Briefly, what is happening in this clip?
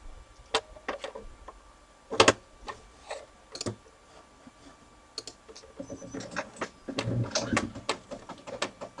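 Irregular, faint clicks of typing on a computer keyboard, with mouse-style clicks in between.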